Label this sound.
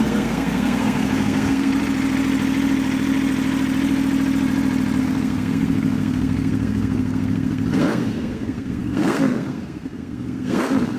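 motorcycle engine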